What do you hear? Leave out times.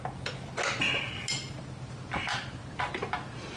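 Hand tools clicking and clinking on metal while the engine's side-cover bolts are worked loose: an irregular run of sharp clicks.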